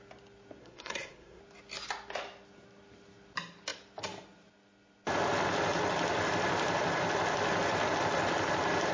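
A few small plastic-and-metal clicks as the snap-on presser foot of a Janome DC 4030 sewing machine is taken off and clipped on. About four and a half seconds in, the machine starts stitching at high speed with a steady fast mechanical whir, cutting out briefly near the end.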